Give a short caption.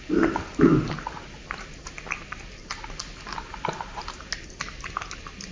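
Domestic cat eating from its bowl: faint, quick, irregular chewing and crunching.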